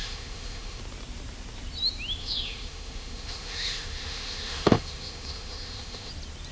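Small birds calling in short, quick sweeping chirps, repeated through the second half, over a low steady background rumble. A single sharp knock about four and a half seconds in is the loudest sound.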